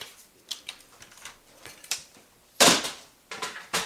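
Cardstock pieces and a paper trimmer being handled on a craft table: light clicks and paper rustles, with one louder, brief sliding rustle about three seconds in and a few more clicks near the end.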